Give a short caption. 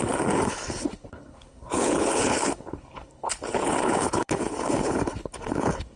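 A person slurping instant ramen noodles loudly, about a dozen long slurps with pauses between them.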